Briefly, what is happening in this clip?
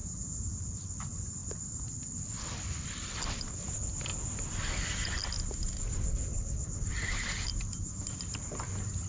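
A steady, high-pitched chorus of insects singing from the wooded shore, over a low rumble of wind and water, with a few light clicks.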